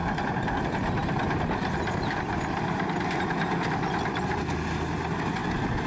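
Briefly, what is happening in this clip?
Komatsu D65PX crawler bulldozer's diesel engine running steadily as it pushes soil, with rapid clattering from its steel tracks.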